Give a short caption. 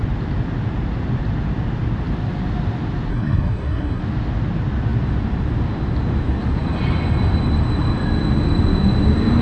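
Stadler metro train at a platform: a warning tone sounds.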